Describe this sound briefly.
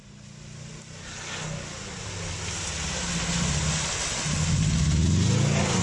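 Subaru Impreza wagon's flat-four engine revving hard as it pushes through deep mud and water.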